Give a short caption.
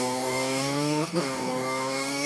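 Dirt bike engine revving hard as it comes up.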